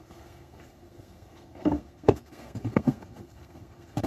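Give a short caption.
Plastic food storage canisters being set down and pushed into place in a pull-out kitchen drawer.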